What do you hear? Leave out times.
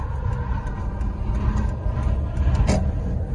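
Car driving, heard from inside the cabin: a steady low engine and road rumble.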